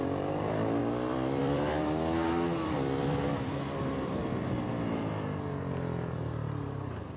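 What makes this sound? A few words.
motorcycle engine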